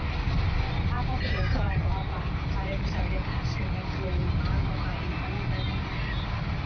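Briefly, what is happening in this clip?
Steady low rumble of road and engine noise inside a moving vehicle's cabin, with a woman's voice talking over it.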